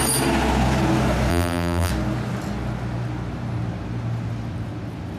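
A low engine hum that runs steadily, then fades away about two seconds in, with two light metallic clicks over it.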